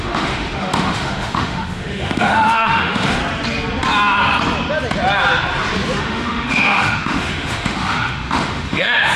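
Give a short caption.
Tennis balls struck by rackets and bouncing on an indoor hard court.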